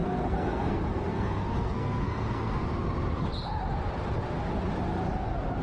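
Go-kart motor running at speed from onboard, its pitch rising and falling with the throttle. About three and a half seconds in, a short high squeak and a drop in pitch as it slows into a corner, then it picks up again.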